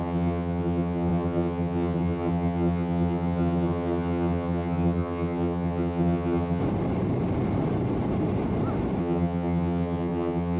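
Steady cabin noise of an Antonov An-158 regional jet in flight: a dense, unbroken rumble of its Progress D-436-148 turbofan engines and rushing air, heard from a seat beside the engine.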